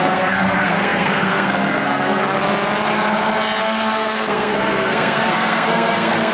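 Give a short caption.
Several IMCA Sport Compact race cars' four-cylinder engines running at once on a dirt oval, their pitches overlapping and rising and falling as they rev and ease off, over a steady low drone.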